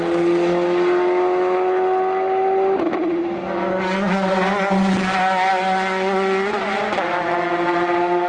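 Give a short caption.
Race car engines at full throttle, each pitch climbing under acceleration and dropping sharply at every upshift, as several cars pass one after another.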